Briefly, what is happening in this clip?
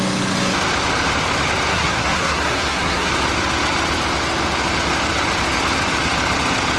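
Heavy vehicle engines running steadily, from a mobile crane lifting a motor yacht and a boat transporter in the yard.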